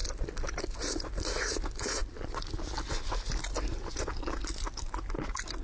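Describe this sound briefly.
Close-miked eating: crisp lettuce-leaf wraps crunching and being chewed, mixed with wet tearing and squishing as pork head meat is pulled apart by gloved hands. Dense, irregular crackles run throughout.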